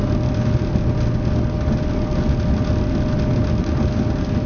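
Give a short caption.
SeaBus passenger ferry's diesel engines running steadily under way: a loud, constant rumble with a steady hum.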